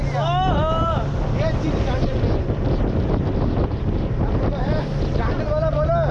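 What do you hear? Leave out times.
Motor speedboat running fast across open water: a steady engine drone under wind buffeting the microphone and water rushing past the hull.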